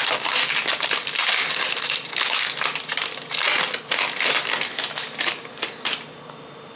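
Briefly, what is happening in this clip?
Shiny Topps Chrome trading-card pack wrapper crinkling and tearing as it is opened by hand.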